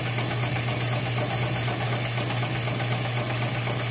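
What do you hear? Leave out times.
HighTex 71008R CNC bar tacking machine running steadily as it sews a stitched eye through braided rope: a constant mechanical hum with an even hiss over it.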